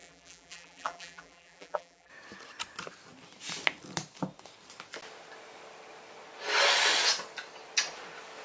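Small clicks, taps and rustles of wooden chopsticks and a paper Cup Noodle lid being handled, then, about three quarters of the way through, one loud slurp of instant noodles lasting under a second.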